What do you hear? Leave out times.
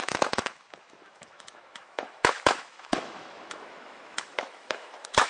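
Bottle rockets firing off a hwacha-style multi-rocket launcher.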